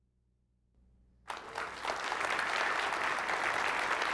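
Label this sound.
audience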